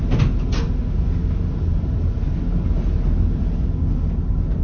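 Steady low rumble of the ferry's onboard machinery heard inside a cabin, with two sharp clicks from the cabin door about half a second in.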